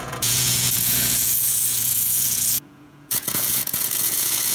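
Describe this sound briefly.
Mechanical power hammer working hot steel plate. Its motor hums steadily.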